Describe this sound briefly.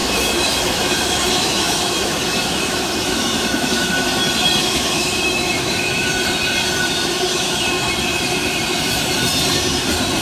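Intermodal freight cars passing at speed: the rumble and clatter of steel wheels on the rails.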